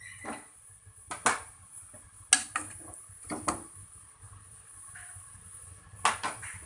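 A utensil knocking and clinking against a metal cooking pot of eggplant, tofu and coconut milk: several sharp, separate knocks spaced a second or so apart.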